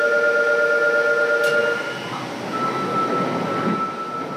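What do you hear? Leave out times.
Fukuoka City Subway 2000 series train heard from inside a car.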